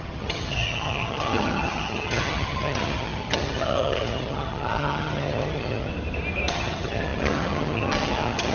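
Badminton rackets striking shuttlecocks, sharp irregular smacks every second or so from several courts at once, over the background chatter of players in the hall.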